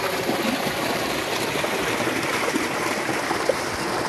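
Water from a running tubewell gushing out of a concrete outlet into a channel: a steady, even rush of splashing water.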